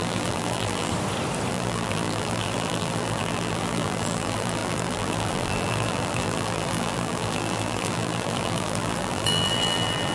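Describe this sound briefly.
Steady hiss of gently flowing water.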